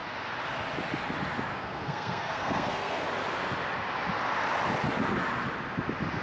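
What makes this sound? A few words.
wind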